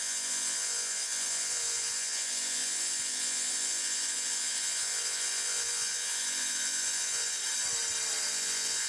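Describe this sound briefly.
Circular saw with a diamond blade cutting through a granite countertop slab: a steady high-pitched grinding whine.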